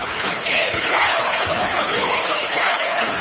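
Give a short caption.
Basketball being dribbled on a hardwood court, a series of short thuds, over the steady murmur of an arena crowd.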